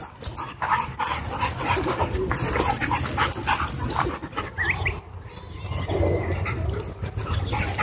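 Dogs playing rough: panting, with a brief rising whine about four and a half seconds in and scattered scuffs and knocks.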